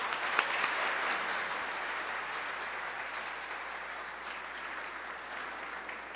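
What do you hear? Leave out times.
Audience applause from a seated crowd.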